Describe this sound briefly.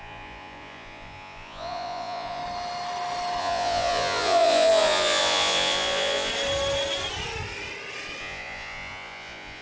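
Electric ducted-fan model jet (90 mm VASAFAN driven by a Typhoon 700-68 brushless motor) flying by with a high-pitched whine.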